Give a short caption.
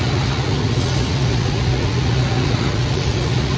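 A steady low hum with background noise throughout.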